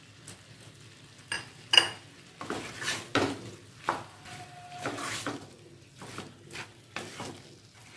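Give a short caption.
A wooden spatula stirring and scraping chicken fry around a nonstick pan.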